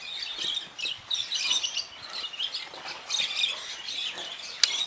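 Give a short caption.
Many small birds chirping and twittering in a continuous chorus.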